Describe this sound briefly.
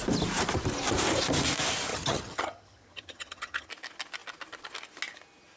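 Cardboard being cut and handled.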